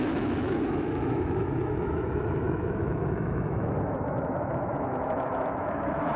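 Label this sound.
jet aircraft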